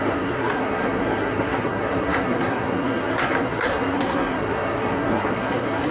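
Light clicks and ticks of a small screwdriver working out the tiny screws that hold a laptop's 1.8-inch hard drive, with two sharper clicks a little past halfway, over a steady faint hiss.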